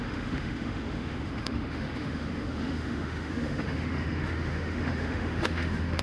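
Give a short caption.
Road traffic passing on a road alongside.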